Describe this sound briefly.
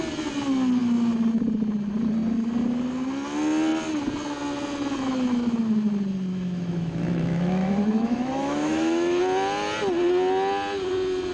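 Sportbike engine heard onboard at speed on a race track, its pitch climbing under acceleration and sinking under braking several times over, with sudden drops at gear changes, over steady wind rush.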